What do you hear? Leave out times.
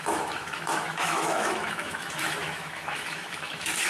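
Spatula scraping and clattering against a wok while stirring a simmering curry, in irregular strokes over the steady bubbling of the pot.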